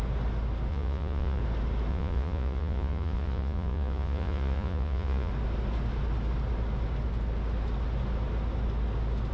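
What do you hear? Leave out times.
MAN TGX 18.510 semi-truck driving, its six-cylinder diesel and the road noise making a steady, deep drone with no change in pitch.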